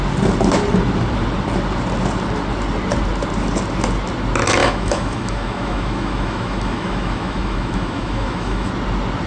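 Paper and cardboard packaging being handled during an unboxing: a click about half a second in, a louder crackle of about half a second near the middle, and a few lighter clicks, over steady room noise.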